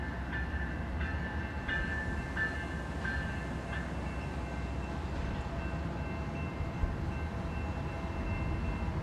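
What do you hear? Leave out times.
Freight locomotive's air horn sounding three blasts, long, short, long, each a chord of several notes. Under and after the horn, the low rumble of the approaching diesel freight train runs on steadily.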